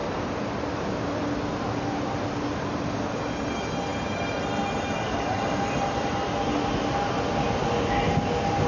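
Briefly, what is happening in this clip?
SuperVia CNR 3000-series electric commuter train moving along the platform: a steady running rumble.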